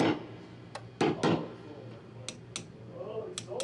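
Metal screwdriver tapping on an electric guitar's humbucker pickup, a tap test of the pickups and wiring, heard as a series of sharp knocks, mostly in pairs, about eight in all. A steady low amplifier hum runs under it.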